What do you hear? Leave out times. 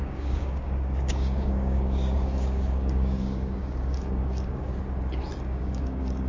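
A steady low engine rumble, like passing motor traffic, whose pitch drifts up and down, with scattered small clicks over it.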